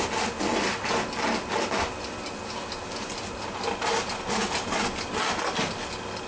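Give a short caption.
Serrated bread knife sawing back and forth through the crisp crust of a cooled loaf of sourdough bread.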